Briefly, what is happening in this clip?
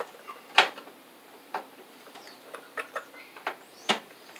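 Irregular clicks, taps and light scrapes of stiff 12-gauge copper wire being bent and pushed against a metal breaker panel.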